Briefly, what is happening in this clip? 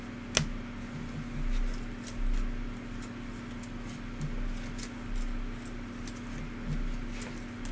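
Trading cards being handled: a card slid into a clear plastic toploader.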